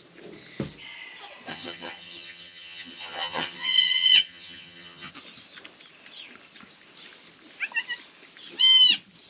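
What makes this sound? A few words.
goat kid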